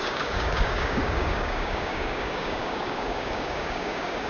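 Steady rush of river current and wind on the microphone. In the first second a faint high hiss joins it as line runs off a baitcasting reel after a cast.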